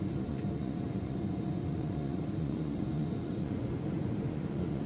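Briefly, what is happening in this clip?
Jet airliner cabin noise during the climb just after takeoff: steady engine and airflow noise, heaviest in the low range, with a few steady hum tones running over it.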